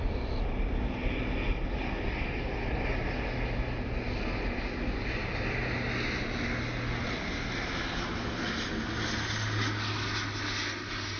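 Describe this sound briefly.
Jet airliner's engines heard as it climbs away after takeoff: a steady, fairly loud rumble with a hiss that slowly sweeps up and down in pitch.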